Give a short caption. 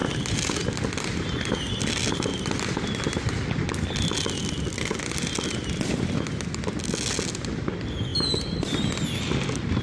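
Many fireworks and firecrackers going off at once, a constant dense barrage of overlapping bangs and crackles.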